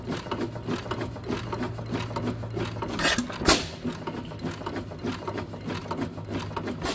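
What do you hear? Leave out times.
12 HP Witte hit-and-miss engine running on its own, now running after long storage.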